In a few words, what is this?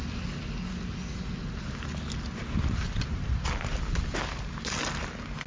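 ambient noise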